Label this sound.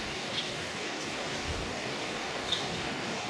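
river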